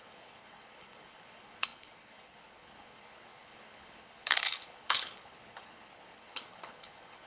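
Sharp clicks and clatters of small plastic and metal parts and hand tools being handled and set down while a WLtoys 1/28 RC car chassis is taken apart. There is a single click about one and a half seconds in, then a quick cluster of clatters a little before the middle, the loudest a moment later, and a few lighter taps after that.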